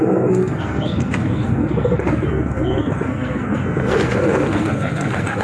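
Domestic pigeons cooing: low, wavering coos, one after another.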